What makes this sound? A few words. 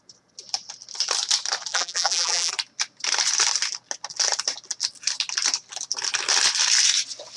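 card pack wrapper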